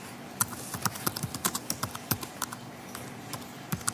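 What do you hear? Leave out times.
Typing on a computer keyboard: quick, irregular keystrokes with a few short pauses.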